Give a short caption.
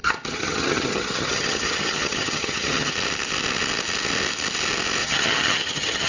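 MIG welding arc on aluminum.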